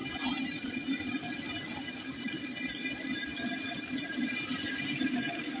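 Fish deep-frying in a karahi wok of hot oil, bubbling and sizzling steadily.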